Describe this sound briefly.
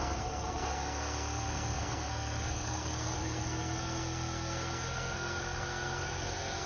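Onboard sound of a Euro NASCAR Ford Mustang V8 race car at speed on a qualifying lap. The engine note climbs through the gears and falls on the lifts and downshifts.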